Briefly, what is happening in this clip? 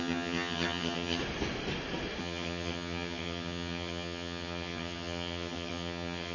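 A container freight train passing at speed.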